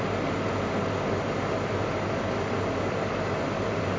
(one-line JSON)
{"title": "Place Victor Hugo, Toulouse, France - Cold Chamber", "date": "2021-05-02 11:12:00", "description": "Cold Chamber Motor Engine\nCaptation : Zoom H4n4", "latitude": "43.61", "longitude": "1.45", "altitude": "152", "timezone": "Europe/Paris"}